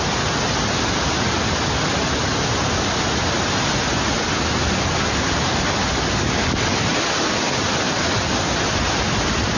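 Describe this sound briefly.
A river in flood after heavy rain, muddy water rushing through rapids with a loud, steady sound of churning water.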